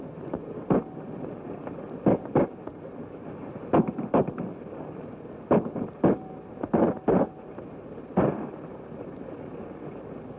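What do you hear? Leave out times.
Gunshots in a shootout.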